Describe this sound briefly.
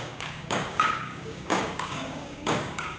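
Table tennis rally.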